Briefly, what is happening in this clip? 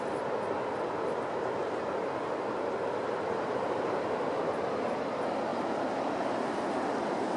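Steady rushing roar of sea surf. Faint, very high-pitched chirps come in short runs now and then.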